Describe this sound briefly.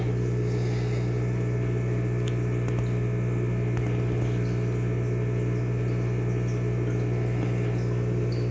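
Steady low hum of running aquarium equipment, with faint bubbling from an air stone in the tank.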